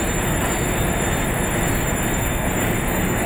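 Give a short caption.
Steady din of ship's engine-room machinery running.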